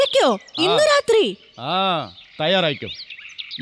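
Small birds chirping over and over behind spoken dialogue between a boy and a man.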